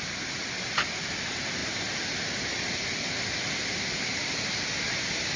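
Steady rush of waterfall and creek water, growing slightly louder, with one brief high blip about half a second in.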